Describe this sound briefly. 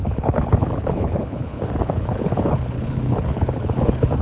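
TVS Apache RTR 310's 312 cc single-cylinder engine running as the motorcycle is ridden on the road, with wind rushing over the microphone.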